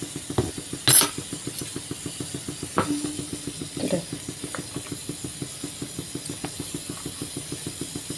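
A steel spoon clinking against a plastic tub as it scoops thick yogurt salad: one sharp clink about a second in, then softer taps. A fast, even low pulsing runs underneath.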